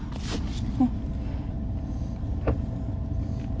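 Low, steady exhaust rumble of a 1950s car fitted with glasspack mufflers, heard from an adjacent car along with traffic noise.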